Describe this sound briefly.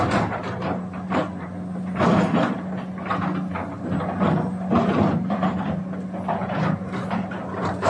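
Komatsu PC400 excavator's six-cylinder diesel engine running with a steady hum, under frequent irregular clanks and knocks as the boom, arm and bucket are worked.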